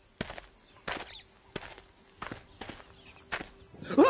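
Footsteps of a person walking on a stage floor, about six steps at an even walking pace, over a steady high-pitched drone.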